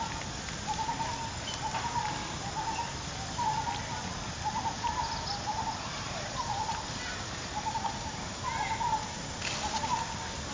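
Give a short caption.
A bird calling over and over in the background.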